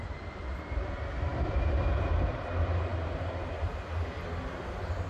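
A large business jet's turbofan engines at high power as it rolls along the runway: a loud, steady rumble and rush with a faint whine slowly rising in pitch, loudest about two seconds in.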